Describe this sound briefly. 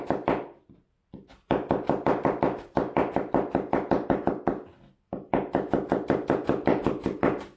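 Kitchen knife slicing red onion on a wooden cutting board.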